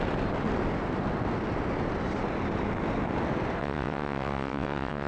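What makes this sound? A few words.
fireworks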